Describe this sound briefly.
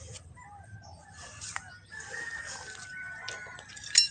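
A rooster crowing.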